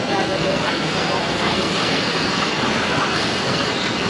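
Busy street-market ambience: a steady din of traffic noise and crowd chatter, with scraps of nearby voices.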